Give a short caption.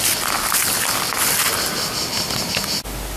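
Insects chirring steadily and high in dry Mediterranean scrub.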